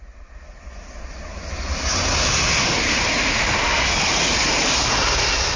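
Train passing at speed: a rushing roar that builds over about two seconds, then holds loud and steady. Wind buffets the microphone underneath with a low rumble.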